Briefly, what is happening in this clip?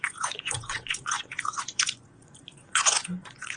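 Close-miked chewing of tuna sashimi: a dense run of wet mouth clicks and smacks.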